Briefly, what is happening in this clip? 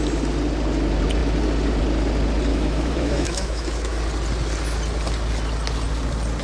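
Steady outdoor ambience: a continuous low rumble under an indistinct murmur of several people talking.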